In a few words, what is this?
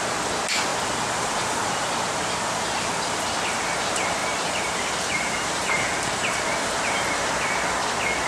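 bird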